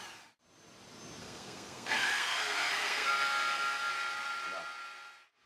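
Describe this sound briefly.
AGP T14 450 W electric tapping machine running as it cuts threads into holes in a metal plate, its motor whine gliding up and down in pitch as the load changes. There are three separate runs.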